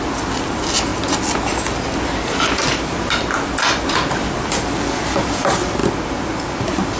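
Handling noise from an EasySMX G9000 gaming headset and its braided USB cable: scattered small plastic clicks, taps and rustles. The sharpest knocks come about three and a half seconds in and about five and a half seconds in.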